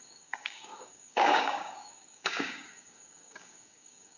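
Two sudden knocks about a second apart, the first louder and trailing off briefly, with a few faint clicks before them.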